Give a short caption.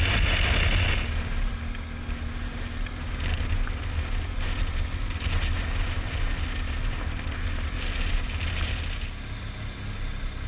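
Motorcycle riding heard from a helmet-mounted camera.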